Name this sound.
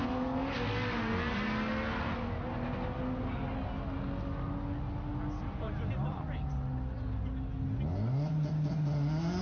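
car engine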